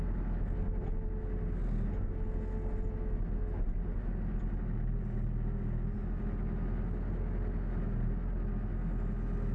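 New Holland B95B backhoe loader's diesel engine running steadily under working load, with a higher whine that comes and goes as the hydraulics work.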